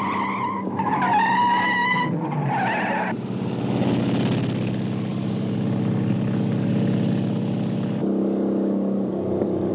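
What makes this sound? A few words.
car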